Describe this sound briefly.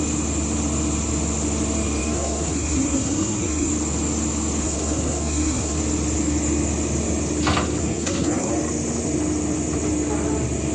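Caterpillar hydraulic excavator's diesel engine running at close range.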